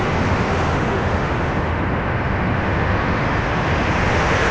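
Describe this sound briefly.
Steady city background at night: distant traffic hum, swelling and fading as a vehicle or two passes.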